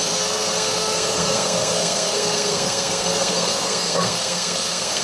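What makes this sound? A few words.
drone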